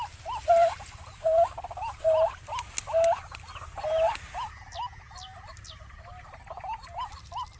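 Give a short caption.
White-breasted waterhen calling from the undergrowth.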